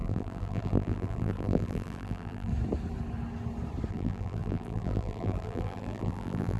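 Diesel engine of a Doosan DX140W wheeled excavator running steadily with a low rumble, under scattered knocks and wind on the microphone. A faint rising tone comes in during the second half.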